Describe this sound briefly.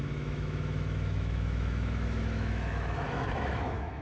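Ford F-150's V8 engine, heard from inside the cab, pulling away from a stop and accelerating, its speed climbing steadily.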